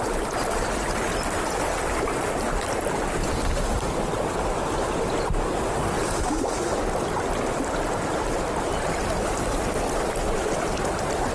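Small rocky mountain river running over stones: a steady rush of flowing water.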